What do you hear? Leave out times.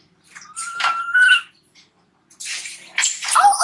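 Water splashing and sloshing in a metal basin as a baby monkey is bathed.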